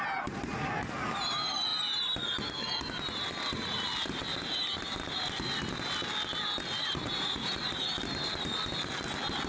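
Firecrackers going off in a dense, continuous crackle of rapid irregular bangs, with crowd voices underneath. From about one and a half seconds in, a high whistling tone with slight falling glides runs over the crackle.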